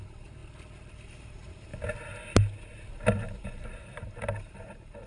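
Water sloshing and splashing as a lassoed shark thrashes at the surface, with one sharp knock about halfway through and a couple of duller thumps after it.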